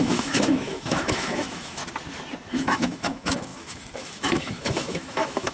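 Rustling and scattered clicks of handling, with one sharp click about three and a half seconds in, and a keychain jingling as a hand takes hold of the tractor's ignition key; the engine is not running.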